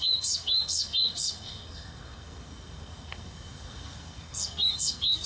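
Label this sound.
songbird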